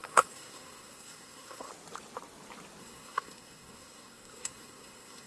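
Bare hands working inside an elk's body cavity, pulling the inner tenderloin free: soft handling noise with a few short, sharp sounds, the loudest about half a second in.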